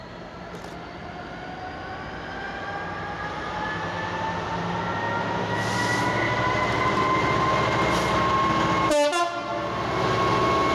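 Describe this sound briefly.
A Class 66 diesel freight locomotive with its EMD two-stroke V12 engine comes in and runs past.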